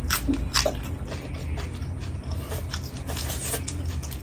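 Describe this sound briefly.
Close-miked eating sounds of two people eating chole bhature with their hands: wet chewing, biting and crisp crunches, full of small clicks and smacks over a low steady hum.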